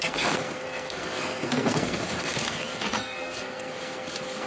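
A metal spatula scraping and knocking against the wire rack of a countertop air fryer oven as a baked pizza is slid out. There is a faint steady hum underneath.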